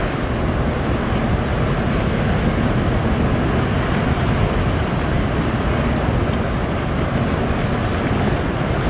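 Steady low rumble of a cruise ship coming into harbour, mixed with the wash of the sea and wind noise on the microphone.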